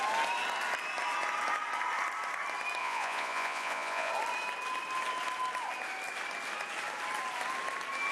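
A large audience applauding steadily throughout, with long held whooping cheers rising and falling over the clapping.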